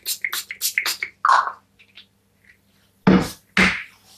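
Quick short spritzes of a hand-pump light cooking-oil spray into a metal springform cake tin, about four or five a second, stopping about a second in. Then a short knock, and near the end two sharp knocks about half a second apart.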